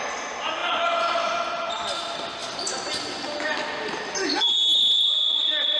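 Futsal play in a sports hall: shouting players and short squeaks of shoes on the court. About three-quarters of the way through, a referee's whistle starts a single long, shrill blast that is held, stopping play with a player down.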